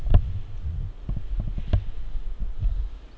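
Irregular low thumps and rumble from hands settling and handling a heavy lectionary on the ambo, carried into the microphone mounted on it; the strongest knocks come about half a second and one and a half seconds in, and it quietens near the end.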